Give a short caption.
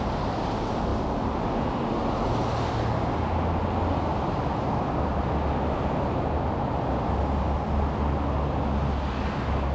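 Steady city street traffic: engines running and idling.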